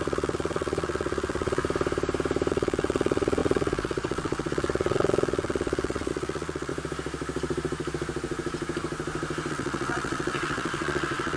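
Sport motorcycle engine idling steadily, swelling slightly twice, about three and a half and five seconds in.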